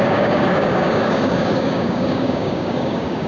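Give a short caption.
Passenger jet airliner passing overhead.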